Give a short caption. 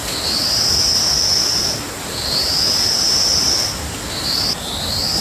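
An insect calling in a steady rhythm.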